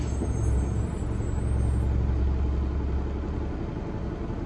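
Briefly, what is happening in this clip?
Orion VII city bus diesel engine heard from inside the cabin: the engine pitch falls away as the bus slows.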